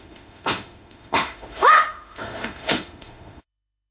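Toy poodles yipping and barking in excitement: a run of short, sharp yips about every half second, the loudest just before two seconds in. The sound cuts off shortly before the end.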